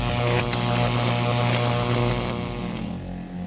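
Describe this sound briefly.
Lightsaber sound-font effect from Novastar's Thunder Storm font.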